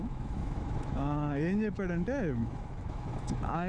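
Motorcycle engine and wind noise running steadily while riding, with a voice speaking over it about a second in and again near the end.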